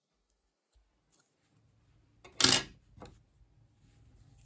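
Scissors snipping through crochet yarn: one short, sharp cut about two and a half seconds in, followed by a fainter click.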